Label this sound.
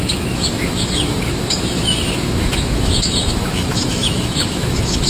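birds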